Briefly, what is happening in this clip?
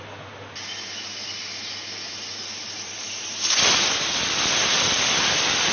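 Aluminium pressure cooker's lid being fitted and clamped, a run of metal clinks and knocks.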